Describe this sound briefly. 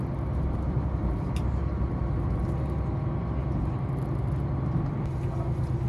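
Inside the cabin of a KiHa 261 series diesel express train on the move: a steady rumble of wheels on rail and the running diesel, with a faint steady whine.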